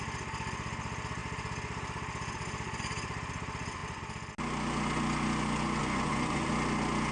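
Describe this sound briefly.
Woodland Mills HM122 portable bandsaw mill's gasoline engine running steadily. Its level and pitch shift abruptly a few times.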